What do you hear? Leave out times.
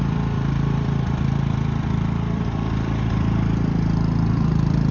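The Wisconsin Robin gasoline engine of a Ryan LA28 walk-behind core aerator running steadily.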